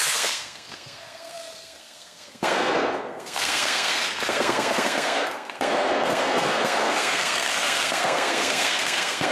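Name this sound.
firecrackers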